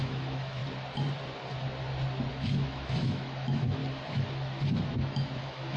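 Metal utensil clinking and scraping against a ceramic bowl while stirring crushed crackers and tuna, with scattered soft knocks and a few sharp clinks. A steady low hum runs underneath.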